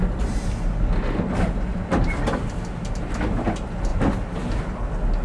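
Oslo tram running slowly over track, heard from inside the driver's cab: a steady low rumble with irregular clicks and knocks from the wheels and running gear.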